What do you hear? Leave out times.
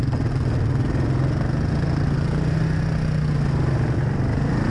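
ATV engine running at low, slightly varying speed as the quad crawls over a rough trail, with intermittent clattering.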